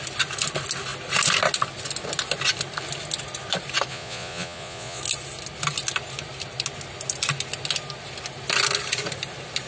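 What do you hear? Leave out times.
Scattered clicks, taps and light rattles of a smartphone's plastic and metal parts being handled and pressed on a workbench, with rustling of a plastic sheet.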